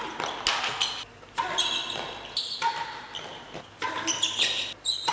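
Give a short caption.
Real tennis play: the solid ball knocking again and again off the rackets, the court walls and the wooden penthouse roof, at an irregular pace, with short high squeaks in between. Each knock echoes in the enclosed court.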